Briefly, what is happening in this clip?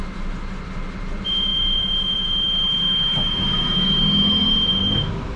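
ČKD Tatra T6A5 tram running on the rails, heard from the driver's cab: a steady low rumble of wheels and running gear.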